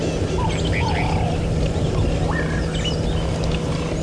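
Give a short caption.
Various birds chirping and calling in short scattered notes.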